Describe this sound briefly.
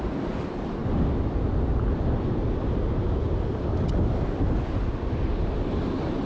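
Rough-sea surf washing and breaking steadily over a rocky reef, with wind buffeting the microphone.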